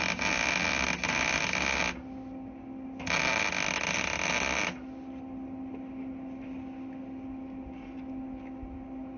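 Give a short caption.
MIG welder arc crackling as a subframe connector is welded to a car's underbody.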